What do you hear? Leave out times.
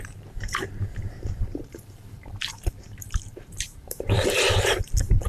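Close-miked chewing and eating of chicken borscht off a spoon: scattered small mouth clicks and wet eating noises.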